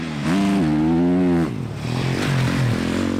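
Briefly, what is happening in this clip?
Motocross bike engine revving hard, its pitch rising and falling with the throttle.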